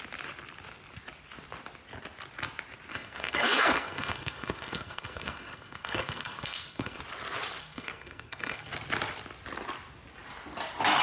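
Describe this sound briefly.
Rustling and crinkling of a glossy plastic zip pouch being handled and opened as items are pulled out of it, with several louder scraping bursts.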